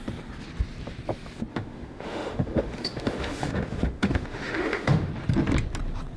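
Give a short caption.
Large bound record books being handled.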